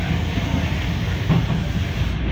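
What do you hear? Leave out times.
Linear-motor subway train running steadily through a tunnel, heard from inside the car: a continuous rumble of wheels on rail.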